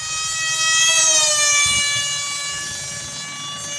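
Brushless electric motor of a homemade styrofoam RC Sukhoi jet model whining at speed as the plane flies past. The whine swells to its loudest about a second in, then drops in pitch as the plane passes and moves away.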